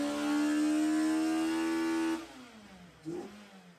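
A car engine revving high, its pitch creeping slowly upward; about two and a half seconds in the throttle closes and the revs fall away.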